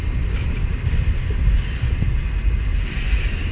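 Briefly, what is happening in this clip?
Freight train cars rolling past close by: a steady low rumble of steel wheels on the rails.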